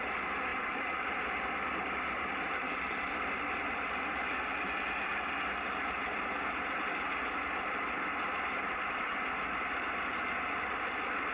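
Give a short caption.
Steady travel noise recorded on board a vehicle running downhill on a mountain road at about 40 to 55 km/h, even in level throughout.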